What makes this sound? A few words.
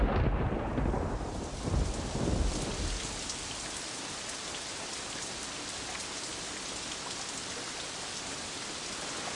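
thunderstorm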